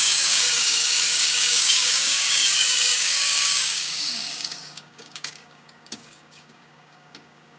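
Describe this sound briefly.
Angle grinder grinding a steel blade. It runs in three long passes, its pitch wavering with the load, and each pass ends with the motor winding down. In the gaps, light clicks and knocks come from the clamps holding the blade being shifted.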